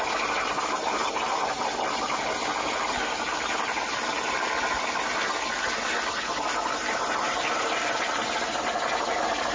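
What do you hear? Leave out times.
CNC plasma cutter torch cutting metal plate: the plasma arc and its air jet make a loud, steady hiss.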